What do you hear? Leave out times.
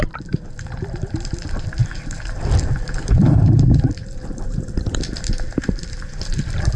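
Underwater sound heard through an action camera's waterproof housing: a steady low, muffled rush and gurgle of moving water, with frequent short knocks and clicks.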